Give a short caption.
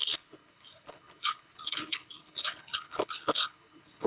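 Plastic parts of a rotating jewelry organizer clicking and tapping as they are handled and pushed together: scattered light clicks, a quiet stretch.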